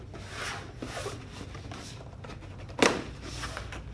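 Cardboard camera box being opened by hand: the packaging rustles and slides, with one sharp knock about three seconds in, the loudest sound.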